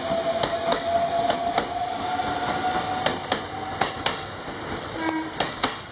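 A JR Central 313 series electric train pulls away, its motors whining with a slowly rising pitch as it gathers speed. Its wheels click over the rail joints in close pairs.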